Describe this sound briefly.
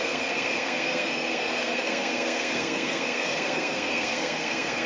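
Double-stage plastic recycling extruder plant running.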